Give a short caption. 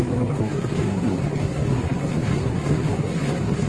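Steady engine drone and road noise of a moving vehicle, heard from on board, unchanging throughout.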